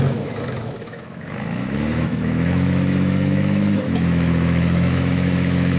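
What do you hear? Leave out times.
Vintage tractor engine labouring under load while pulling a weight sled.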